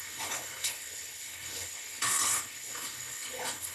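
Metal kitchen utensils clinking: a sharp click just before one second, a short louder clatter a little after two seconds, and a light knock near the end.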